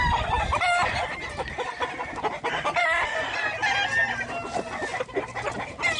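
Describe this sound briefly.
Gamefowl roosters crowing several times, with clucking between the crows.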